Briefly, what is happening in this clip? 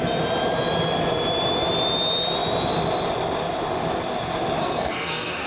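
JetCat small gas turbine of a jet-powered RC car spooling up.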